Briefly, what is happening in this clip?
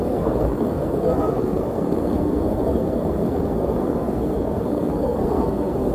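Steady low outdoor rumble picked up by a nest-cam microphone, with a few faint, short bird calls scattered through it.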